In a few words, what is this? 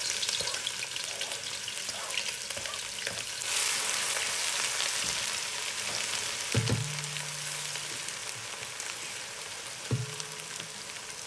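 frying food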